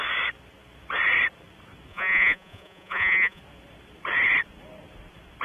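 Barn owl giving rasping, hissing snore calls, about one a second, each lasting under half a second.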